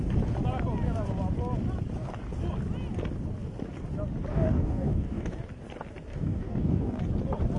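Wind buffeting the microphone as a steady low rumble, with indistinct voices calling out now and then.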